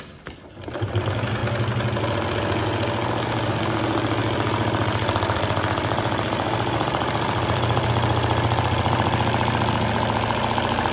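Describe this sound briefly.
Industrial lockstitch sewing machine head (M-Type 867 Classic) on an automatic awning sewing table, stitching a hem in awning fabric at a steady high speed with a fast, even needle rhythm.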